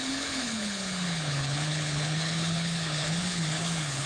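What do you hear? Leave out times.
International super farm pulling tractor's turbocharged diesel engine running flat out through a pull.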